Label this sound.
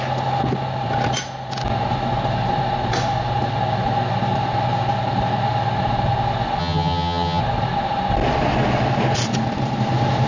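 electric drill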